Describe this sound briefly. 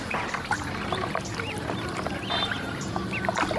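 Ducklings dabbling and splashing in a shallow plastic basin of water: many small splashes and bill clicks, with occasional duck calls.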